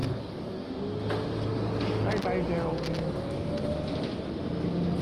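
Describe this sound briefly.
Inside a 2018 Gillig transit bus under way.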